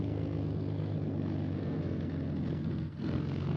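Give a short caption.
Lockheed P-38 Lightning's twin Allison V-12 piston engines running as the fighter taxis, a steady propeller-engine drone.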